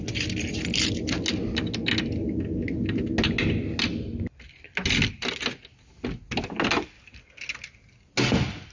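A round metal door knob rattling and clicking as it is turned, then a wooden door knocking against its frame as it is pulled open. A steady low hum runs underneath for the first half and cuts off suddenly.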